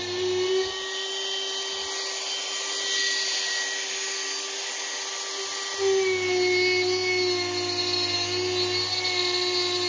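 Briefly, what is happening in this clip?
Dremel rotary tool carving wood, running with a steady high whine. Its pitch dips briefly at times as the bit bears into the wood, and a lower rumble comes and goes underneath.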